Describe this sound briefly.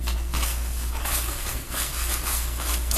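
Clothing being handled and turned over: a run of soft irregular rustles and crinkles of fabric.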